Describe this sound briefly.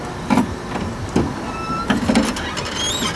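A car trunk being opened and something handled inside it: a few scattered clicks and knocks.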